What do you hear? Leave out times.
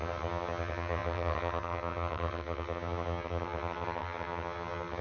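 Jet airliner engines heard from the ground on approach: a Boeing 747-400 freighter's steady rumble.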